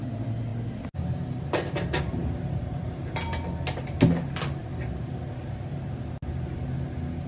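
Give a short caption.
Kitchen utensils and pots knocking and clinking now and then, a handful of sharp strikes over a steady low hum.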